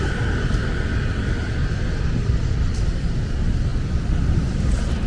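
Steady low rumble of road traffic, with a motorcycle's engine fading away over the first couple of seconds.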